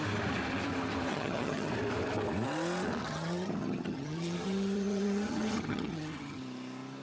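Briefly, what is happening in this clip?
Ford Sierra Cosworth Group A rally car's turbocharged two-litre four-cylinder engine revving hard, its pitch climbing and dropping again and again through the gears and lifts.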